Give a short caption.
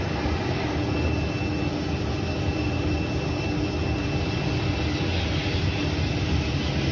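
Steady jet aircraft noise with a constant droning hum.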